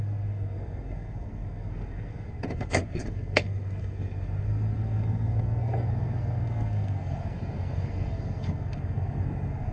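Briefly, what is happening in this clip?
Chevrolet Silverado pickup's engine running, heard from inside the cab as the truck drives over a muddy field.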